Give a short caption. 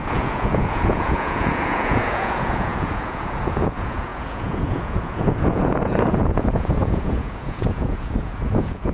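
Wind buffeting a handheld phone's microphone, a loud, uneven low rumble.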